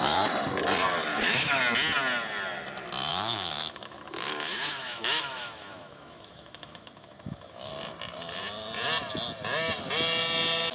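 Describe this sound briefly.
Small youth dirt bikes, one a Yamaha PW80 two-stroke, revving up and down as they ride the track, the engine pitch rising and falling with each throttle change.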